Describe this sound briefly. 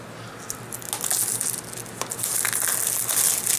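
Plastic shrink wrap on a Blu-ray case being slit with a utility knife: a few short scraping sounds.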